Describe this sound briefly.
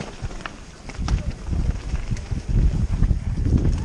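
Mountain bike descending a rough, muddy forest trail, heard from a helmet-mounted camera: a heavy rumble of tyres and wind over the microphone with scattered clattering knocks from the bike over the bumps.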